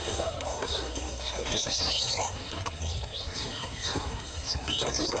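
Caged songbirds chirping, many short high calls and whistled notes overlapping, busiest about two seconds in and again near the end, over a steady low background hum.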